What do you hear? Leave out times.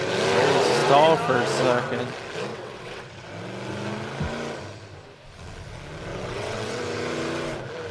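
Demolition derby car engines revving up and down hard, the pitch rising and falling again and again as the cars accelerate and back off.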